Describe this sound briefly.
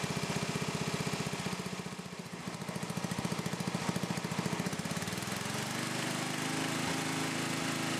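Briggs & Stratton 11 hp single-cylinder flathead engine running steadily.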